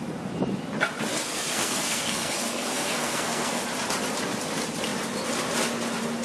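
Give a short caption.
CMB CM 650 hydraulic breaker hammering concrete rubble.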